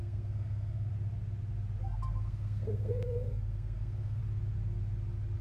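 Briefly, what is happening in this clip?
A steady low drone from a horror film's soundtrack.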